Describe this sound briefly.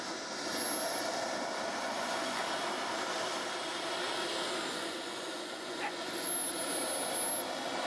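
Radio-controlled model F-16 jet's engine running steadily.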